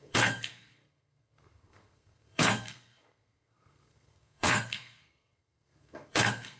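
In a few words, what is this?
air rifle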